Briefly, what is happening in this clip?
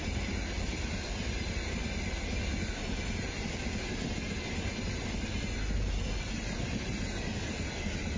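A 2M62U twin-section diesel locomotive, with two-stroke V12 diesels, hauls a freight train past.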